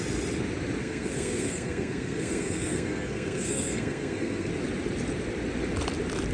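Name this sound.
cutlery box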